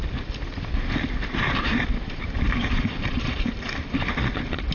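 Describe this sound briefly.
Footsteps on dry leaf litter and twigs along a forest trail, an irregular rustling and crackling over a low rumble of wind and handling noise on a carried action camera.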